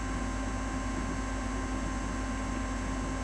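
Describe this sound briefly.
Steady electrical mains hum with a light hiss, picked up by a computer microphone.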